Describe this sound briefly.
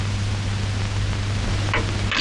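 Background noise of an old film soundtrack: a steady low hum under even hiss.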